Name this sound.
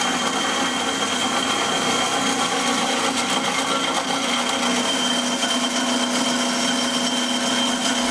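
band saw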